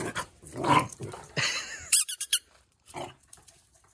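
Dogs play-fighting, with growls and high squeaks, dying away after about three and a half seconds.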